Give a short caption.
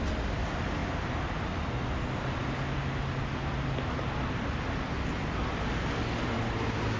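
Steady city road traffic: a continuous rush of passing cars with the low hum of larger vehicle engines coming and going.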